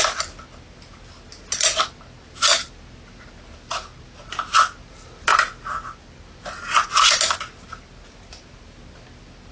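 Hard plastic parts of a UniFi G3 Flex camera and its in-ceiling mount clicking and scraping as they are handled and slid apart. Scattered short clicks, with a quick run of them about six and a half seconds in.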